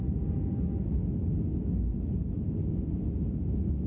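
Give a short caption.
Airbus A320 jet heard from inside the cabin during takeoff: a loud, steady low rumble of the engines at takeoff power as the airliner runs down the runway, lifts off and climbs.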